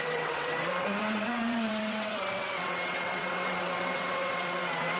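Electric surfboard jet unit running hard in a test tub: a steady electric-motor whine over the churning of water being whipped into froth. The whine rises in pitch about a second in, then settles back and holds.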